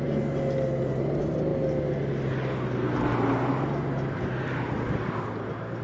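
Honda Gold Wing's flat-six engine running steadily at cruising speed under road and wind noise. An oncoming lorry passes with a swell of noise about three seconds in.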